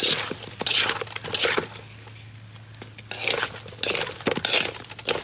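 Crisp fried rice-flour balls and ring cakes being tossed with bamboo chopsticks and a silicone spatula in a metal wok as they are coated in sugar syrup. Irregular clicks and clatters come from the hard shells knocking against the wok and each other, with a quieter lull about halfway through, over a steady low hum.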